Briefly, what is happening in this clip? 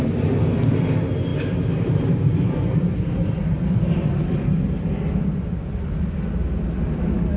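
An aircraft passing overhead.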